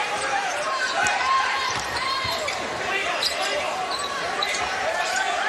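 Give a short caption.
Basketball dribbled on a hardwood court and sneakers squeaking as players move, over the steady noise of the arena crowd.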